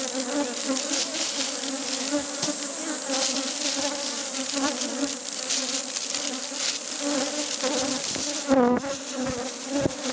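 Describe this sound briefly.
A honeybee colony buzzing around an opened wooden hive: a steady, even hum of many bees, with brief knocks and clicks scattered through.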